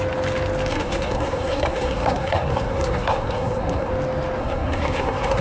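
Whisk beating thick gram-flour batter in a glass bowl: soft wet stirring with many small clicks of the whisk against the glass, three louder taps near the middle, over a steady faint hum.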